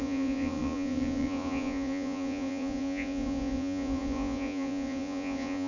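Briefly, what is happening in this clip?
Steady low electrical hum with fainter higher overtones, and faint scattered ticks over it.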